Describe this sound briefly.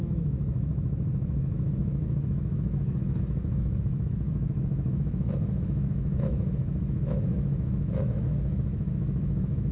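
Motorcycle engine idling steadily at a standstill.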